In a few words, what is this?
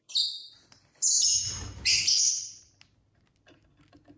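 lovebird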